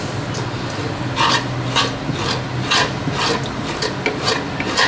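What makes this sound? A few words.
scraping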